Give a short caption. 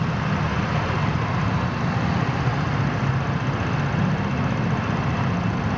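A SYM Jet SR scooter's single-cylinder engine idling at a standstill.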